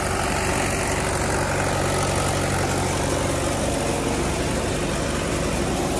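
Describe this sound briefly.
Tractor engine and the mustard thresher it drives running steadily together: a loud, continuous low mechanical drone with the thresher's rushing whir over it.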